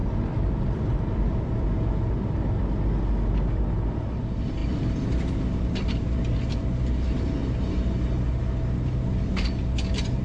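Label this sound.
diesel locomotive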